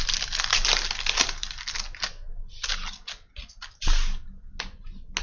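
Foil wrapper of a trading-card pack torn open and crinkled, with scattered rustles of the cards being handled and a louder rustle about four seconds in.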